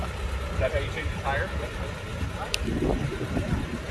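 A 1948 Davis three-wheeler's engine idling with a steady low rumble, with faint voices talking over it.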